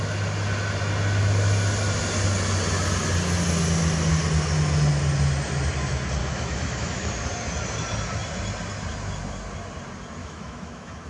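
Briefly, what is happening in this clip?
Electric train passing with a locomotive and freight wagons, giving a steady low electric hum and the rush of wheels and wagons on the rails.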